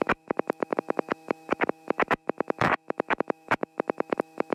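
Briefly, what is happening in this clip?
Headset intercom line crackling.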